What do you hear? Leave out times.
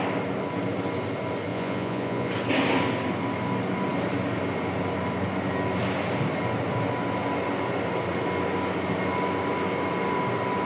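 Steady industrial drone of a large dust collector's machinery and airflow.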